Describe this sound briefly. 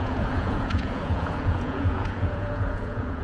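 City street traffic at night: a steady low rumble of passing cars, with indistinct voices mixed in.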